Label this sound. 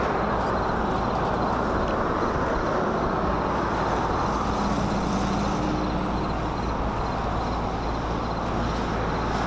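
road traffic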